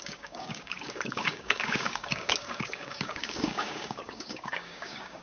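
A brown bear lapping and slurping water from the spout of a plastic watering can, with water trickling and splashing, in quick irregular wet clicks.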